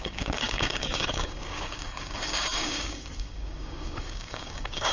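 Small resealable plastic bag of diamond painting drills crinkling as it is handled and opened, busiest in the first three seconds, with a few faint clicks near the end.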